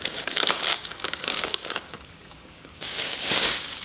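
Crinkling and crackling of packaging as a small cardboard box of chocolate is torn open, dropping quieter about two seconds in. A plastic bag then rustles loudly near the end.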